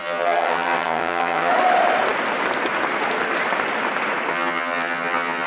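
A large theatre audience applauding, breaking out right after an introduction and then holding steady.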